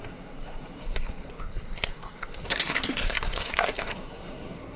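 Liquid splashing and dripping, busiest in the middle, with a few sharp clicks over a steady low hum.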